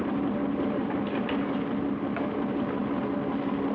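Small electric motor of a workshop bench machine running steadily, with a few light clicks of work at it.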